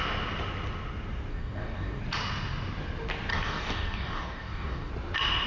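A barbell loaded with plates clanking as it is driven overhead and lowered. Four sharp metallic clanks, each ringing on and echoing in a large empty hall.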